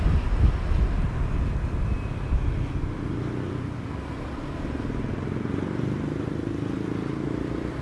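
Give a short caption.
Motor scooter engine running while riding, with road and wind noise.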